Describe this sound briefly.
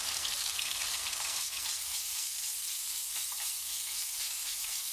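Ribs sizzling on a grill grate over hardwood lump charcoal.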